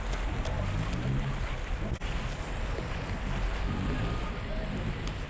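Steady rushing noise of rain and floodwater sloshing around people wading through a flooded street, with faint voices. A single sharp knock comes about halfway through.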